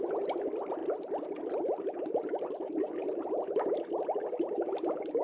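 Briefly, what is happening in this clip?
Aquarium air bubbles bubbling in the water, a dense, steady stream of small bubbling sounds.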